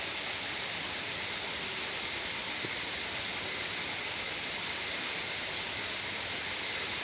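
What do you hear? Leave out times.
Steady, even ambient hiss that does not change.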